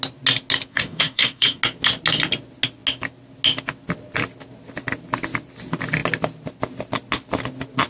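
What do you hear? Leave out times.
Fingernails tapping rapidly on a round, liquid-filled glass perfume bottle. The taps come in quick flurries of light clicks broken by short pauses.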